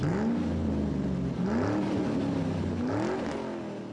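An engine revved three times, each rev rising and then falling in pitch, fading out near the end.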